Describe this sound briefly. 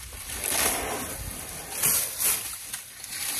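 An African elephant feeding at close range, pulling and eating dry grass and twigs with its trunk: short, scattered bursts of rustling and crunching vegetation.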